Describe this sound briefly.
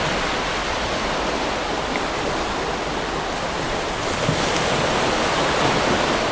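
Ocean waves washing gently on a shore: a continuous rush of surf that swells and eases.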